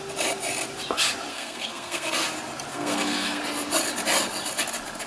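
Graphite pencil drawing on textured watercolour paper: a series of short, faint scratching strokes as lines are sketched in.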